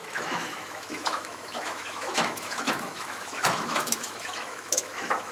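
Wet slapping, splashing and irregular knocks from a freshly caught snapper being unhooked with pliers and handled on a wet aluminium boat deck.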